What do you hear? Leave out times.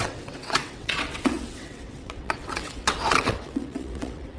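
Irregular plastic clicks and knocks from a Dyson cordless stick vacuum being handled while switched off, its body and filter cap knocking as the hand works around them, over a low steady hum.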